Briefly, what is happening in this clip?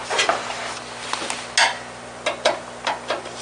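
Irregular light metallic clicks and ticks of a long Phillips screwdriver working a screw out of the sheet-metal cabinet inside the door of a Behmor 1600 home coffee roaster.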